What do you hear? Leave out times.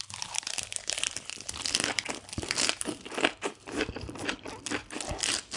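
Close-miked chewing of spicy stir-fried webfoot octopus and pork belly, with wet mouth sounds and many small crunches.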